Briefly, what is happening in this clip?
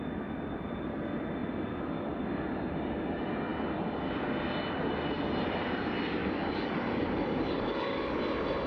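Jet airliner on approach to land, its engines running with a rushing roar and steady high whine tones that grow louder as it nears.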